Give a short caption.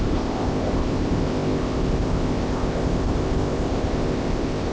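Steady surf washing on a beach, an even rushing noise with no distinct events.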